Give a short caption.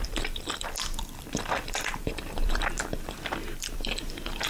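A person chewing food close to the microphone, with wet mouth sounds and many irregular sharp clicks and crunches.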